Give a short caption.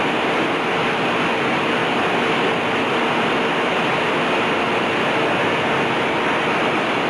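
Industrial press-line machinery running in a factory hall: a steady wash of machine and air noise with a steady hum.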